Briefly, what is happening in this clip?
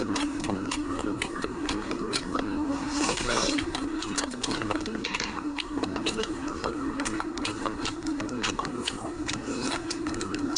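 Close-up eating sounds of raw oysters being slurped from the shell and sushi rolls being bitten and chewed, a steady stream of small wet clicks and smacks. A steady hum runs underneath.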